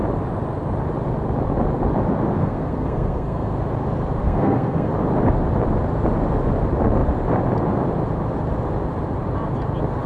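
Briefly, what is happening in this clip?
Steady engine and road noise from a vehicle driving along a road.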